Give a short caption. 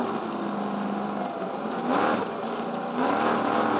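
Stadium Super Truck's V8 engine at racing speed, heard from the roof with wind rushing over the microphone.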